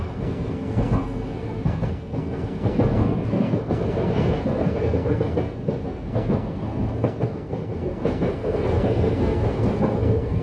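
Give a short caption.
Tokyo Metro 03 series electric commuter train running, heard from inside the passenger car: a steady rumble of wheels and running gear with a low hum, and scattered clacks as the wheels pass over rail joints.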